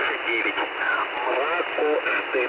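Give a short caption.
A Russian voice reading out a coded message, numbers and phonetic-alphabet words such as 'Семён', received on a shortwave radio. The voice is thin and narrow-band, with steady static behind it.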